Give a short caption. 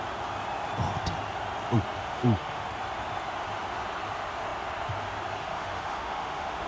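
Steady background hiss of outdoor ambience during a football game.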